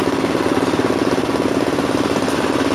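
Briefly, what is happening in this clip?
Off-road motorcycle engine running steadily at low revs with a rapid beat.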